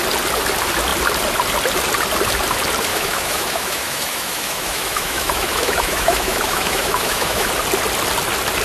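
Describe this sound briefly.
Rocky mountain stream running over boulders, with small waterfalls pouring into pools: a steady rush and splash of water.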